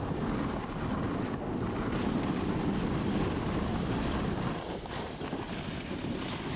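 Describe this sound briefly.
Plastic sled sliding downhill over packed snow: a loud, steady scraping hiss of snow under the sled, mixed with wind buffeting the microphone.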